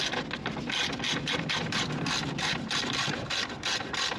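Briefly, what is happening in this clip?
Hand socket ratchet clicking as it backs out the engine undershield bolts.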